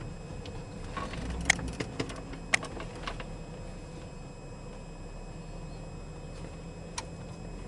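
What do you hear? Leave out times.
Chevrolet Silverado's 5.3-litre Vortec V8 running faintly, heard from inside the cab, with a few sharp clicks and taps scattered through.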